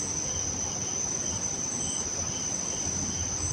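Crickets chirping in the background: a steady high trill with short chirps repeating every half second or so. A soft low thump comes near the end.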